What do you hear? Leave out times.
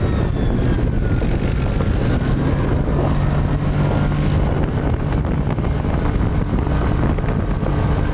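Dune buggy's engine running as it drives over sand dunes, heard on board, its note rising and falling with the throttle.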